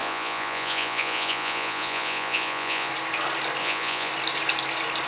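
Steady hiss of air drawn through a kitchen extract vent of a heat-recovery ventilation unit into a flow hood, with a faint steady hum underneath and a few faint ticks. The extract is running at about 44 m³/h, the flow rate expected for this vent.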